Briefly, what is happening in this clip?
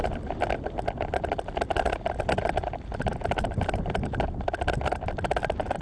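Bicycle tyres crunching over a gravel track, with the bike rattling over the bumps.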